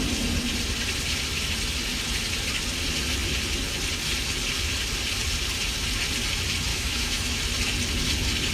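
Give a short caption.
Simulated thunderstorm: a steady, rain-like hiss with a continuous low rumble underneath.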